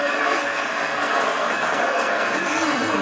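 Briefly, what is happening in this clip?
Action-movie trailer soundtrack played loud: a dense, continuous mix of vehicle noise, effects and score.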